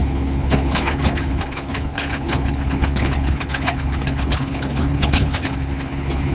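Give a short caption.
Doosan 55V mini excavator's diesel engine running steadily under digging load, growing louder and heavier at times as the hydraulics work the bucket.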